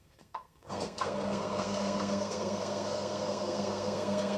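Drill press motor starting about a second in and then running steadily with a constant hum, while a bolt hole in the lathe tailstock's top part is drilled out to final size.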